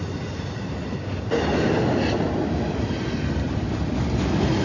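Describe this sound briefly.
Double-stack intermodal container train rolling past on its well cars: a steady rumble of steel wheels on rail with occasional clicks.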